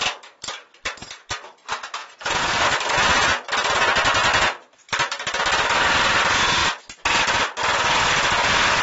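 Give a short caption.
Sped-up sounds of work on galvanized sheet-metal ductwork: loud strings of rapid, evenly spaced metallic clicks and impacts.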